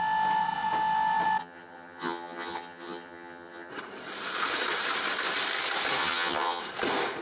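A steady high whine cuts off about a second in. After a few faint clicks, dense crackling and sharp popping builds up from about halfway and runs nearly to the end: a watermelon splitting and bursting under a hydraulic press's bed of nails.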